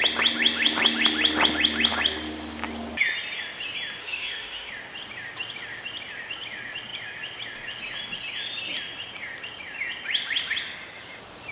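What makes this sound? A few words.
bird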